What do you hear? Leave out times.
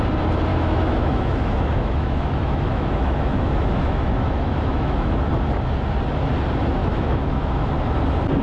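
Kenworth K200 cabover truck's Cummins diesel engine pulling at road speed, heard from outside the cab with steady road and wind noise.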